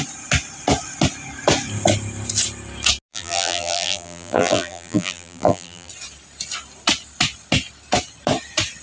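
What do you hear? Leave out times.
Wooden masher knocking and scraping against an iron karahi as a fried dried-fish, onion and chilli mixture is mashed.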